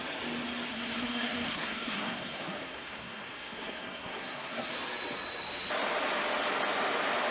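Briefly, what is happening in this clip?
Passenger train coaches rolling through a curve, their steel wheels squealing against the rails in steady high-pitched tones over the rumble of the train.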